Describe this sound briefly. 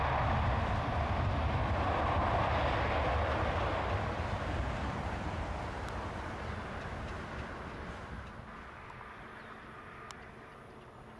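Jet airliner engines running loud and steady as the aircraft passes close by.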